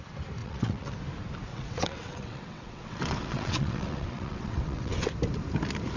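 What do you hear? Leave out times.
Handling noise of a phone being moved about: scattered clicks and knocks over a steady low rumble and rush.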